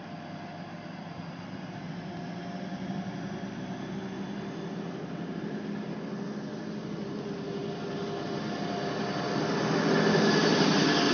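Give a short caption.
First Hull Trains Class 180 Adelante diesel multiple unit pulling away under power, its underfloor Cummins diesel engines growing steadily louder. The sound swells in five waves as the five coaches pass, the waves coming closer together as the train gathers speed.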